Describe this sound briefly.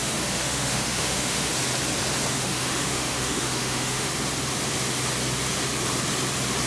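Water rushing and churning alongside the hull of a moving riverboat, over a steady low engine hum.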